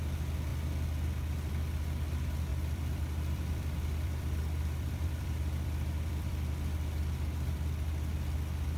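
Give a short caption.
Rotax 912 flat-four engine and propeller of a Best Off Skyranger Swift ultralight, heard from inside the cockpit in flight. It gives a steady, loud drone that does not change in pitch or level.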